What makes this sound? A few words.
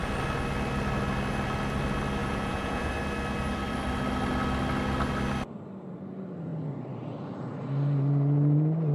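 helicopter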